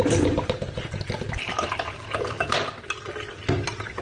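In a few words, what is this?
pouring milk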